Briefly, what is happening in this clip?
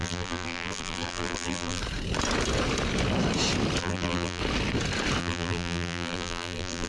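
Norco Sight full-suspension mountain bike descending a rocky, dusty singletrack: tyres crunching over loose rocks with constant rattling and clacking from the bike, and rushing wind noise.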